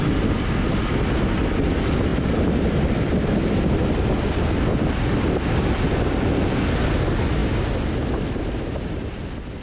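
Steady rumble of road and wind noise from a moving car. It fades out about a second before the end.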